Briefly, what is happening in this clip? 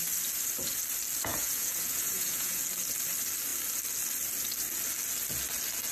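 Minced garlic sizzling in hot oil in a frying pan, a steady hiss.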